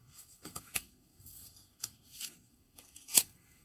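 Lenormand cards being handled: a few soft clicks and swishes as cards are slid off the deck and set down on fabric. The loudest click comes about three and a half seconds in.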